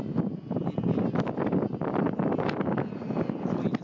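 Strong gusty wind buffeting the microphone: a loud, uneven rushing rumble.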